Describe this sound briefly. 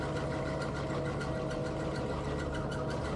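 Skid steer engine running steadily while powering a hydraulic sickle bar mower.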